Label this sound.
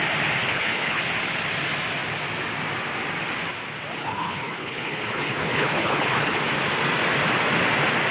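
ocean surf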